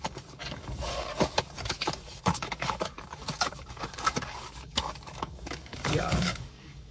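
Cardboard perfume box being opened and handled: irregular small clicks, scrapes and rustles as the flaps and insert are worked and the glass bottle is slid out.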